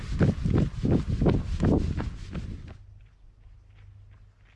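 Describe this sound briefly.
A runner's footsteps on an asphalt road, a quick train of footfalls, with gusts of low wind rumble on the microphone.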